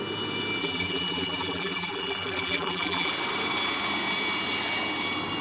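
Light helicopter running on the ground, a steady turbine whine with several high tones over a rushing engine and rotor noise.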